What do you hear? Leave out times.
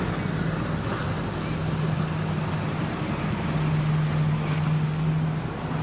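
A boat's engines running, heard as a steady low hum, with wind buffeting the microphone and water washing.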